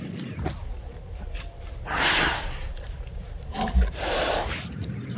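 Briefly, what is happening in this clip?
Dogs sniffing and snorting close up as they nose at gopher holes.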